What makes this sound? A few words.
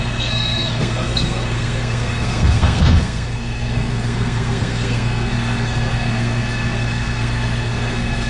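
bus engine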